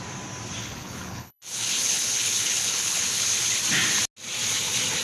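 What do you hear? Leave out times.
Kitchen tap running into a stainless steel sink as fish pieces are rinsed under the stream.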